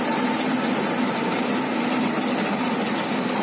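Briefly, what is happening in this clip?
Vishal 435 combine harvester running as it cuts wheat: a steady engine-and-machinery drone that slowly fades as the combine moves away.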